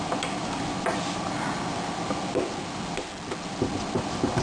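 Small Phillips screwdriver working the tiny screws of an MP3 player's daughter board: scattered sharp clicks of the metal tip on the screw heads, the loudest about two and a half seconds in, then near the end a quick run of small ticks, about four a second, as a screw is turned. A steady hiss runs underneath.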